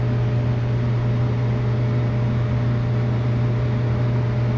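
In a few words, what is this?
machine hum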